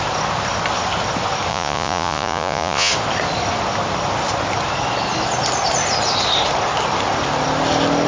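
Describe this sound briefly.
Outdoor ambience.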